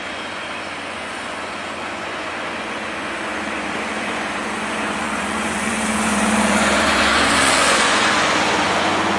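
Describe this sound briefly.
Twin Williams FJ44 turbofans of a Cessna CitationJet CJ4 running at taxi power, a steady jet whine and rush with a low hum.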